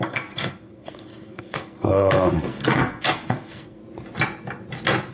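Metal clamp parts and wooden boards knocking and clicking as they are handled and set down on a bench, about a dozen sharp knocks in all. About one and a half seconds in there is a louder, short pitched sound lasting under half a second.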